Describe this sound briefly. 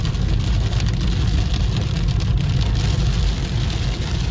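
Heavy rain beating on a car's windshield and roof, heard from inside the moving car over a steady low rumble of engine and tyres on the wet road.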